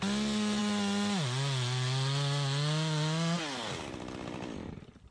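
Chainsaw at full throttle cutting through a standing tree trunk. Its pitch drops sharply as the chain bites into the wood about a second in, then slowly climbs back. The saw lets off a little past the middle, and the engine winds down as the cut section breaks away.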